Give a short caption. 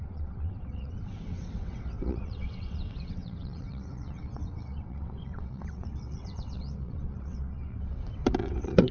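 Birds chirping and calling over a steady low rumble.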